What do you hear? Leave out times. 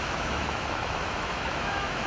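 Dense, slow-moving road traffic on a rain-wet highway: a steady mix of engines running and tyres hissing on wet asphalt.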